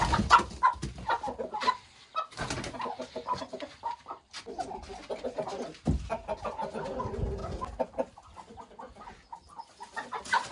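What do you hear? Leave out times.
Chickens clucking and calling, a mixed flock of hens and roosters.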